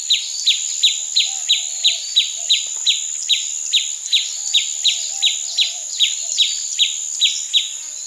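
Woodland insect chorus: a steady high-pitched drone over a regular series of short, falling chirps, about three a second, which stop about a second before the end. Faint, lower wavering calls come twice in the background.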